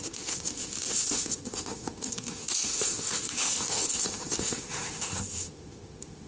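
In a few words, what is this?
plastic bag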